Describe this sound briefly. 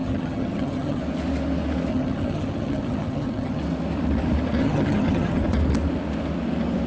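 Continuous low rumble of a bicycle rolling downhill over paving stones, picked up by an action camera riding on the bike, with wind noise on its microphone.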